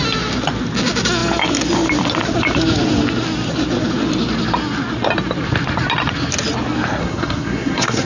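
Adélie penguin colony calling, with wavering, bleat-like calls over a steady background of distant calls. Sharp clicks and knocks are scattered through it.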